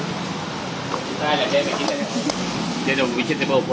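People talking over a steady rushing kitchen background noise, with one sharp click about two and a half seconds in.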